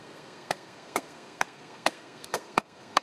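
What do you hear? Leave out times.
Hatchet chopping into a black walnut block on a wooden stump, hewing away waste wood to rough out a kuksa cup blank.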